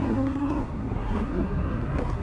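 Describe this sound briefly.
Honda CRF450R Works Edition's single-cylinder four-stroke engine heard from on board while riding.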